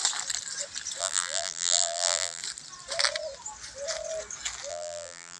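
A bird calling: about six short, steady-pitched notes at irregular spacing over some four seconds, with brief scratchy clicks and rustling alongside.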